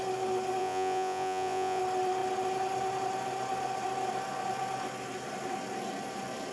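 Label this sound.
relay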